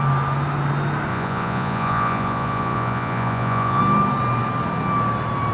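Electric motor and propeller of a ParkZone AS3X MiG radio-controlled model plane whining in flight: a thin high whine that comes and goes and wavers slightly in pitch, over a low steady hum.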